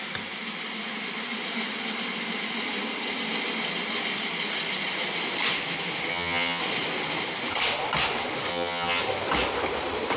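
Jeep hi-rail vehicle rolling along railway track toward the microphone, its running noise growing steadily louder as it nears. From about five and a half seconds in come several sharp clacks as its wheels pass over the rails.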